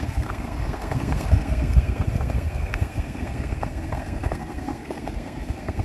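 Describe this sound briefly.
Muscovy ducklings pecking and rustling at a feed dish, faint ticks over a steady outdoor background.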